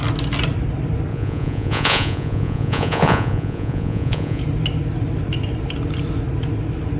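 Light clicks and taps of a small-engine carburetor and its throttle linkage being handled and fitted onto the intake, two of them sharper, about one and a half and three seconds in. A steady low hum runs underneath.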